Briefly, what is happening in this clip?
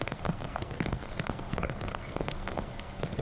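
Rain falling, with many irregular drop impacts clicking on a nearby surface.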